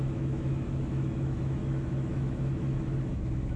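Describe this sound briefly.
Fendt tractor engine running steadily under road driving, heard from inside the cab as a steady low drone.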